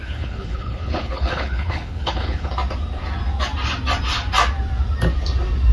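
Scattered light clicks and rustles of cardstock being handled for a sheath pattern, busier in the second half, over a steady low hum.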